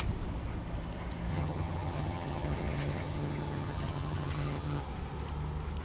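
Steady low rumble of a car engine and street traffic nearby, with a few faint ticks.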